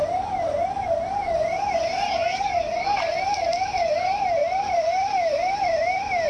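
Emergency vehicle siren sounding in a fast up-and-down wail, its pitch rising and falling about two to three times a second. It starts abruptly just after the opening and keeps going without a break.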